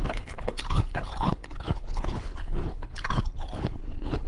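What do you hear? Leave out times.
A thin, frost-coated slab of ice being scraped with a metal spoon and bitten and chewed, a close, unbroken run of sharp crunches and scrapes.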